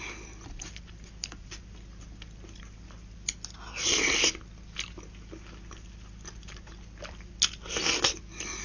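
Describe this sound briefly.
Close-miked chewing and biting of soft steamed buff momos dipped in a wet chutney.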